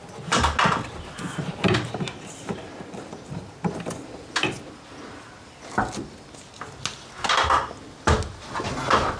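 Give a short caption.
Scattered clicks, knocks and rubbing from a hand PEX crimp tool and pipe fitting being handled and worked overhead, at irregular intervals with short gaps between.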